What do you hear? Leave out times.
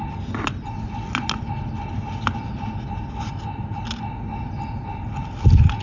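Small metal fishing hooks being handled and set down on a textured mat.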